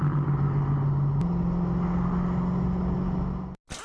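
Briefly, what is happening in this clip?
A Pontiac GTO's engine droning steadily at highway cruise, with wind and road noise, in clips cut together.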